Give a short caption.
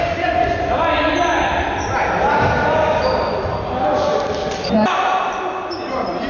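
Futsal ball being kicked and bouncing on a sports-hall floor, with players shouting, all echoing in a large hall.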